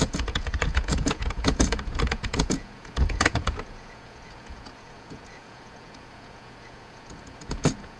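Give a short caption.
Computer keyboard typing.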